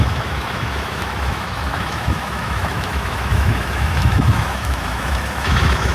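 SUV towing a caravan pulling slowly away over gravel: low engine and tyre noise, with wind buffeting the microphone. The crunch of tyres on gravel grows louder near the end as the car passes close.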